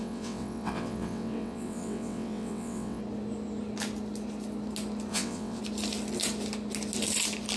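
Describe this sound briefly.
Paper wrappers being peeled and torn off ice cream sandwiches: irregular bursts of crinkling and tearing paper, with a steady low hum underneath.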